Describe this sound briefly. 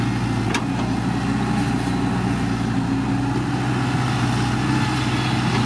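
Heavy diesel engine of earthmoving machinery running steadily with a low, even drone. A few short, sharp knocks stand out now and then.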